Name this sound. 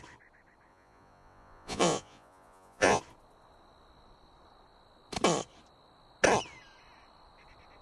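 lizard; jerboa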